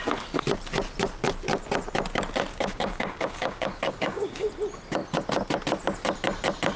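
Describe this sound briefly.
Halved quail sizzling in hot oil and butter in a cast-iron kazan, stirred with a metal spatula.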